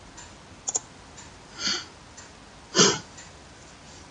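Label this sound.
mouse click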